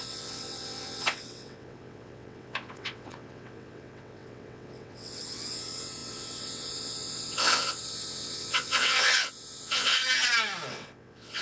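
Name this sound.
drill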